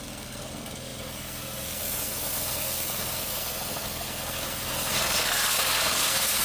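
Hot groundnut oil in a pan over a wood fire, sizzling and building to a loud hiss about four and a half seconds in as blended tomato puree is poured into it. A steady machine hum runs underneath.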